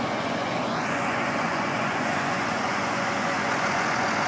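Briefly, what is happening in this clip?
Al Ghazi tractor's diesel engine running steadily, driving a tractor-attachment wheat thresher as wheat sheaves are fed in, the thresher adding a dense steady rushing noise over the engine.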